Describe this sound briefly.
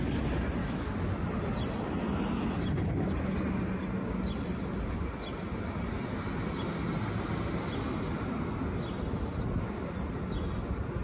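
Distant subway train running on open track toward the listener, a low steady rumble.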